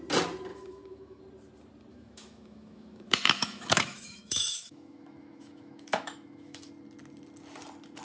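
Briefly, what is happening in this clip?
Metal spoon clinking and scraping against an aluminium baking tin.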